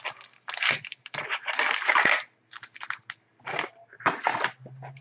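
Foil trading-card packs and the box's cardboard tray being handled: irregular crinkling and rustling as the packs are pulled out and stacked, busiest in the first couple of seconds, then a few scattered rustles.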